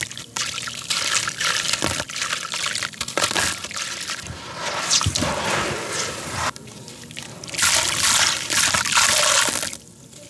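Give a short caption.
Water-soaked gritty concrete chunks squeezed and crumbled by hand over a tub of water. Grit crunches and crackles with small sharp clicks, and muddy water trickles and drips back into the tub in repeated bursts with short pauses.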